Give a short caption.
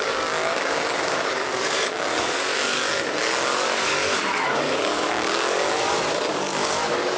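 Pickup truck engines held at high revs during burnout donuts, the pitch wavering up and down as the driver works the throttle, with the rear tires spinning and squealing on the pavement.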